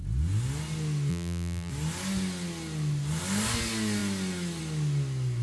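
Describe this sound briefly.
A car engine revving up hard, its pitch climbing and dipping a few times.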